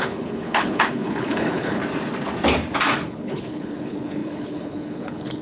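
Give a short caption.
Alstom Citadis 302 tram giving off a steady electrical hum.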